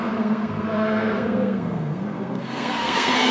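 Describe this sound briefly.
Rally cars, a Renault Clio and a Peugeot 207, taken hard through a tarmac hairpin one after another, engines revving high and dropping with each gear change and lift. Tyres squeal at times through the corner.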